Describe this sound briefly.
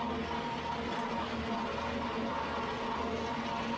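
Kioti RX7320 tractor's diesel engine working steadily under load, pulling a Titan 1912 flexwing rotary cutter through heavy grass.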